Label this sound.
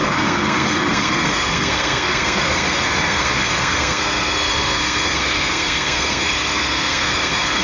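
pressure washer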